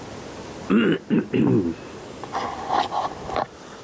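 A man clearing his throat and coughing: a few short voiced grunts about a second in, then rougher throat noise with a couple of sharp clicks later on.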